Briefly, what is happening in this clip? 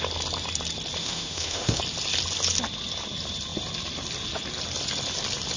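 Flour-dredged chicken breast frying in hot oil in a pot.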